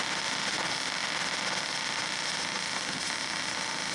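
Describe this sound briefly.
MIG welding arc crackling steadily as a steel bracket is welded, with sparks spattering.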